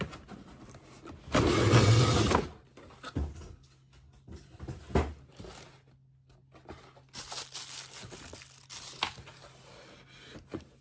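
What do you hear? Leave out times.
Handling of a toy's cardboard box and plastic packaging: irregular scraping, crinkling and knocks as it is opened.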